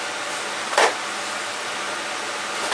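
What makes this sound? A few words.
towel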